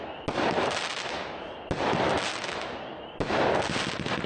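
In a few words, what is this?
firework cake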